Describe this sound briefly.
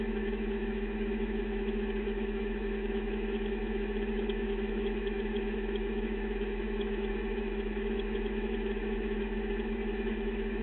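Caterpillar D11R bulldozer's Cat 3508B V8 diesel engine idling with a steady, even drone that does not rise or fall.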